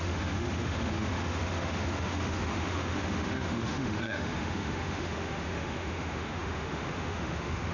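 1993 GMC Suburban engine idling steadily with the hood open, a constant low hum.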